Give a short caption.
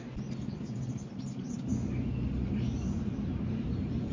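Steady low hum with a few faint bird chirps.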